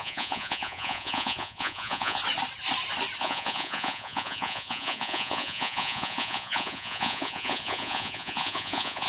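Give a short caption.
A flock of hens clucking as they crowd around to feed, over a constant patter of quick clicks.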